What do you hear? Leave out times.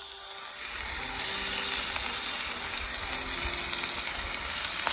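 Pieces of marinated chicken sizzling and frying in a hot frying pan over a charcoal barbecue as they are laid in by hand, with small crackles.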